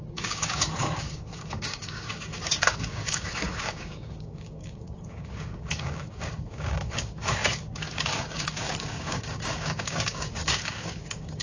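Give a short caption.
Knife sawing through baked puff pastry.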